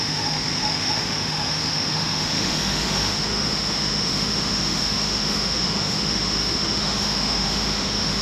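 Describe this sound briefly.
Crickets trilling steadily at night, a continuous high-pitched tone.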